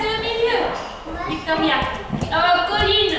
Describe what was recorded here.
Psychomotor education with very young child (3-4 years). They have to climb, to jump on pillows and run in hoops. It's difficult for them !